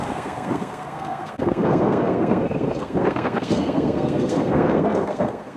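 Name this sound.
wind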